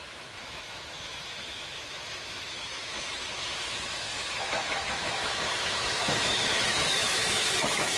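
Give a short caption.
JR Freight EF210 electric locomotive hauling a container freight train through a station without stopping.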